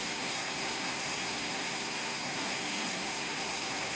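Ninja Professional 1500-watt countertop blender running steadily and loudly, blending a thick mix of onions, peppers and tinned tomatoes with no water added. The motor cuts off suddenly at the very end.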